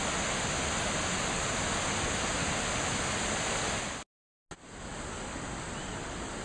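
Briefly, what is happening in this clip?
Steady rush of a mountain river and waterfall, an even wash of water noise.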